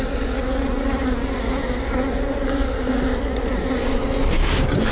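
Honeybees buzzing steadily around an open hive, a swarm of wingbeats forming one continuous hum. A brief rustle comes near the end.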